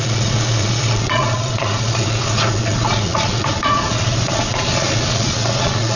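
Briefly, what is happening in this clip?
Minced garlic sizzling in hot oil in an enamelled cast-iron Dutch oven, browning, while a wooden spatula stirs it and scrapes the pot bottom with scattered light scrapes and knocks. A steady low hum runs underneath.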